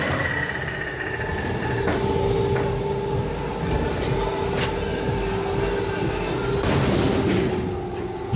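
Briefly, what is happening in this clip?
Ghost-train ride car rattling and rumbling along its track, under a steady hum, with several sharp bangs spread through the ride.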